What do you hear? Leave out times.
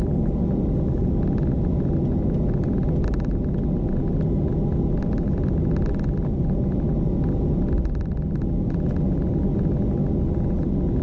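Cabin noise of a Boeing 737-400 taxiing, its CFM56 turbofans at low power: a steady rumble with a hum in it, with a few light knocks and rattles here and there.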